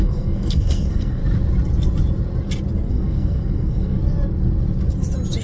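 Steady low road and engine rumble inside the cabin of a car being driven, with a couple of short clicks.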